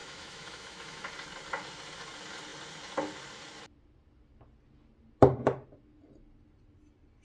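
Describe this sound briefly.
Handling a De'Longhi espresso machine: light clicks and clunks.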